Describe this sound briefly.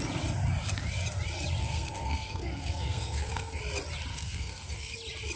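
Birds chirping and calling, many short calls overlapping, as grain is scattered for them.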